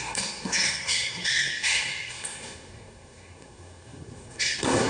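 Plastic table tennis ball clicking off the table and bats in a string of sharp, ringing pings, about three a second. After a short lull comes a loud, hard hit near the end, then another ping.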